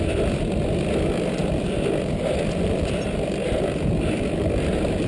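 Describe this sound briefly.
Mountain bike rolling along a dirt track: a steady rolling noise with frequent small knocks and rattles as the bike goes over the bumps.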